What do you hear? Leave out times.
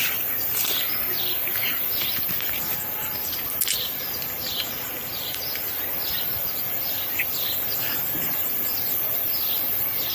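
A train fading into the distance.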